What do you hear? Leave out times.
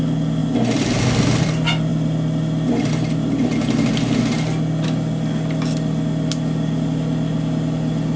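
Sewing machine stitching a seam in short runs over a steady motor hum, with a few sharp clicks.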